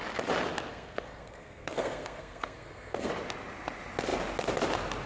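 Fireworks going off: a string of sharp bangs with crackling between them, coming thicker and faster from about four seconds in.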